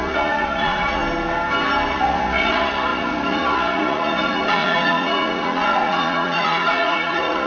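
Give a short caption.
Bells ringing in a continuous peal, many pitched strikes repeating and overlapping.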